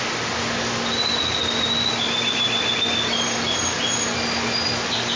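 Steady hiss with a low hum underneath. Over it, from about half a second in, come thin high-pitched chirps at several pitches, ending in a quick trill near the end.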